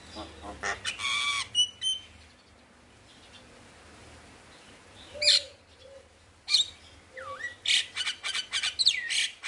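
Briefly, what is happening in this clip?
Male Javan myna singing: bursts of rapid chattering notes and gliding whistles.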